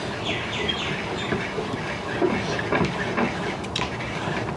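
Router lift being wound up by hand on its lead screw, giving faint, irregular clicks and light squeaky ticks from the mechanism.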